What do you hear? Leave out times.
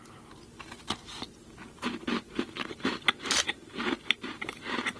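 Close-miked eating of a dry, hard cookie.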